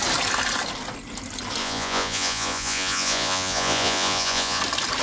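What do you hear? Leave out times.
Water trickling and splashing steadily, with two short breaks.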